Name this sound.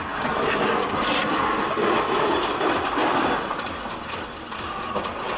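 car alarm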